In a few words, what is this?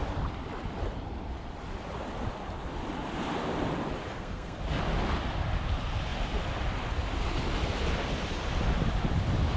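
waves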